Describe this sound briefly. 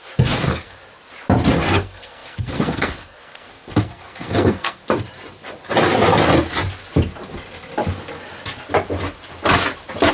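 Loose hay being raked and pushed across a barn floor with a long wooden-handled tool.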